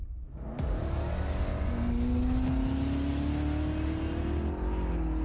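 BMW M8 Competition's twin-turbo V8 accelerating hard, breathing through catless downpipes; the exhaust note comes in about a second in and rises steadily in pitch for several seconds.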